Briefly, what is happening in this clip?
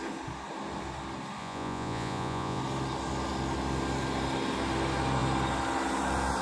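Steam locomotive drifting slowly forward with steam hissing.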